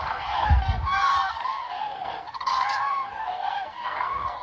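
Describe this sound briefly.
A large flock of common cranes calling, many loud trumpeting calls overlapping without a break.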